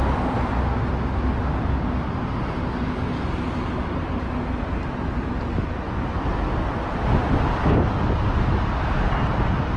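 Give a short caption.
Road traffic noise: a steady rumble of passing vehicles.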